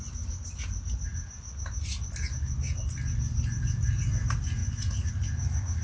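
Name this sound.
ambience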